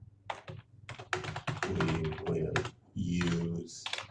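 Typing on a computer keyboard: runs of quick key clicks, with a voice speaking indistinctly over the typing around the middle.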